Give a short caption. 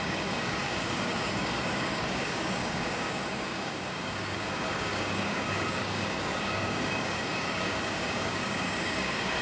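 Boeing 757-200's two jet engines whining at taxi power after landing.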